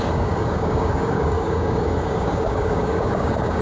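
Steady low background rumble with a constant hum. From about two and a half seconds in, a run of short soft blips: water bubbling in the base of a hookah as it is drawn on.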